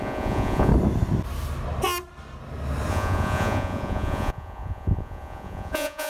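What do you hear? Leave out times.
Diesel freight locomotive's horn.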